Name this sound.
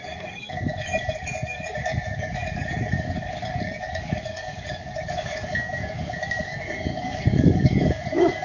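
livestock bells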